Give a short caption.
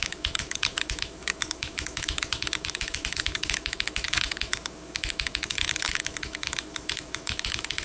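Typing on an AKKO ACR Pro Alice Plus mechanical keyboard with lubed Akko Crystal switches, a PC plate, case foam and ASA keycaps. Lighter, sparser keystrokes with short pauses come first.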